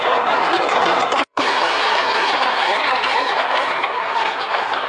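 Brass O scale model of a Japanese National Railways C62 steam locomotive running on layout track: a steady whirr of motor and wheels with light rapid clicking, broken by a momentary dropout about one and a half seconds in.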